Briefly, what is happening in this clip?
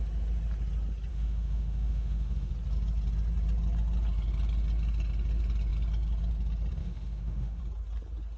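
Small-block Ford V8 in a 1956 Ford F100 idling steadily.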